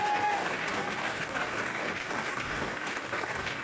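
Audience applauding steadily: a dense patter of many hands clapping, with a voice calling out briefly at the start.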